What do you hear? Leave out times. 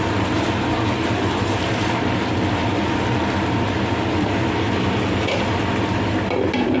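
Food sizzling in a frying pan as a silicone spatula stirs it, over a steady hum.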